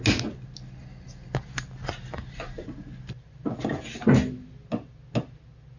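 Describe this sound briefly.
Hands handling electrical tape wrapped around handlebar wiring: irregular light clicks, taps and rustles.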